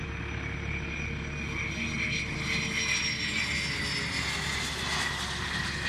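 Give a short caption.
Cessna Citation business jet landing, its twin turbofans whining.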